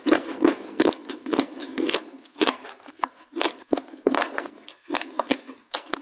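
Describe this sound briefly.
Close-miked eating: steady chewing with wet mouth clicks and smacks, and some crunching.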